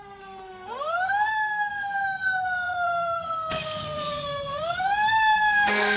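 Fire engine siren wailing: its pitch climbs quickly about a second in, slides slowly down, then climbs again near five seconds. Near the end it grows louder, joined by a steady low drone and a rush of noise.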